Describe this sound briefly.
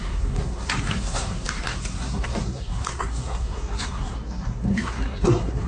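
Close-up eating sounds: chewing and biting a mouthful of rice and egg, with many small wet mouth clicks, while fingers mix rice on a steel plate.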